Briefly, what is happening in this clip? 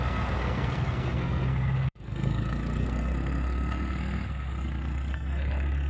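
Road traffic close by.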